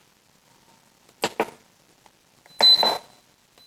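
Button beeps from an OPOS CookBot V3 electric pressure cooker's touch control panel as its settings are keyed in. Two faint light clicks come about one and a half seconds in, then two short high beeps about a second apart near the end.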